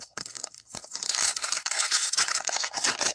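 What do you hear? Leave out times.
A trading-card pack wrapper being torn open and crinkled by hand: a few small clicks.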